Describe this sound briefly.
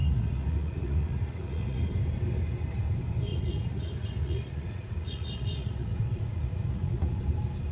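Steady low rumble of road traffic.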